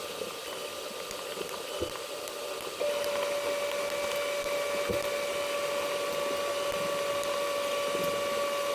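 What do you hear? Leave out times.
Paper towel rubbing and wiping resin off a metal resin-vat frame, with light clicks and taps of the metal parts against the bench.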